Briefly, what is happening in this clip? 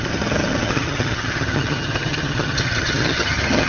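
Several enduro trail bikes ticking over together, a steady low engine drone with the odd clatter.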